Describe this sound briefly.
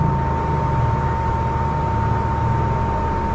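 Steady background hum and hiss with a constant high-pitched whine.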